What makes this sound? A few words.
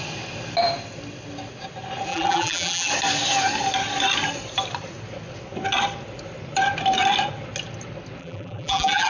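stirring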